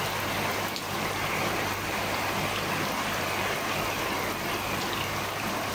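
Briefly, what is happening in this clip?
Steady rain falling on a garden and a swimming pool, drops hitting the pool water and the ground in an even, unbroken patter.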